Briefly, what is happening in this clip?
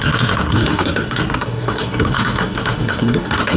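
Fast continuous typing on an Ozone Tactical Mini 65% mechanical keyboard with Outemu Red linear switches: a rapid, steady clatter of keystrokes at about 65 words a minute.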